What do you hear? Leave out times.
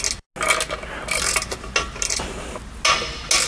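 Inch-pound click-type torque wrench ratcheting and clicking as the intake manifold bolts are tightened on the first pass of the torque sequence, to 44 inch-pounds. Sharp clicks come irregularly, some in quick little clusters.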